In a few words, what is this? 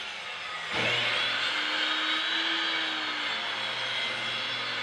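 circular saw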